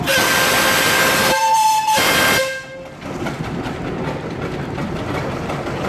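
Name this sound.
steam whistle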